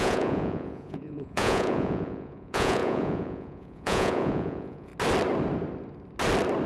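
Gunshots in an indoor shooting range, six in a steady string about one every second and a quarter, each ringing out in a long echo off the range walls.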